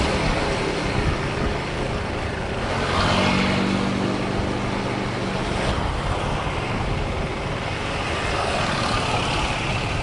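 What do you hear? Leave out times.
Wind buffeting the microphone over the engine and road noise of a motorcycle being ridden.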